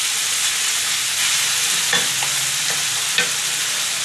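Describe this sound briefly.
Yogurt-marinated chicken pieces sizzling in oil in a nonstick frying pan while a wooden spatula stirs them, with scattered light knocks of the spatula against the pan.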